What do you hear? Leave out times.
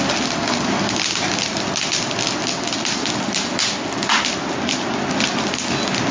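Charcoal fire crackling and popping under a whole alligator gar roasting on the grill. It is an irregular run of sharp snaps over a low hiss.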